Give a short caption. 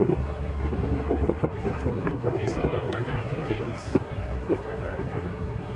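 Wind buffeting the microphone, a steady low rumble, with indistinct voices faintly under it.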